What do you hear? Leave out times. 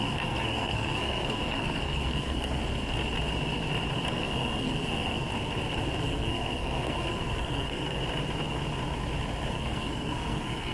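Model railway freight train running along the track, heard from a wagon in the train: a steady rumble of wheels on rail with a constant high whine, and a few sharp clicks over rail joints and points.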